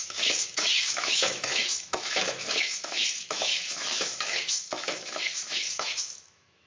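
A spatula scraping and stirring dry barley grains around a metal kadai during dry roasting, in repeated strokes with the grains rattling against the pan. The stirring stops about a second before the end.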